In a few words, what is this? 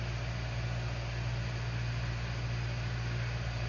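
machine hum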